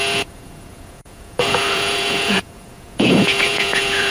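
Steady electrical hum and hiss on the cockpit intercom/headset audio line, with a few fixed tones in it. It cuts out to dead silence twice and comes back each time, and a few faint ticks sound near the end.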